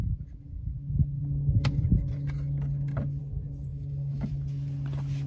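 A few sharp knocks and clanks as the old lead-acid battery and its hold-down hardware are handled in the metal battery tray, over a steady low hum.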